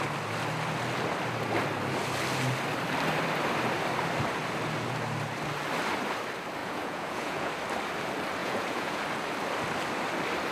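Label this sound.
waves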